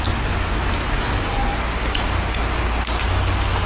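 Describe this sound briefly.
Eating sounds of fried chicken and fresh lettuce: scattered crisp clicks and crackles from handling, biting and chewing, over a steady low rumble.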